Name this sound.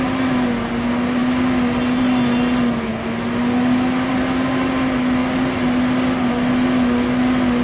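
tram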